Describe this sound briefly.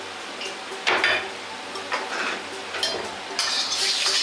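A few sharp metal clinks of a ladle and plate.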